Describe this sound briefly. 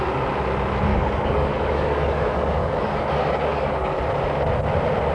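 A wheeled loader's diesel engine working under load on a silage clamp, its pitch rising and falling as the revs change.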